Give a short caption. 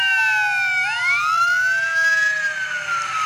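Fire engine sirens wailing, several tones overlapping and gliding slowly down in pitch.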